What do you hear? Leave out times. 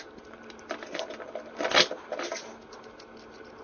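Clicks and ticks of small plastic and metal parts being handled and fitted together by hand.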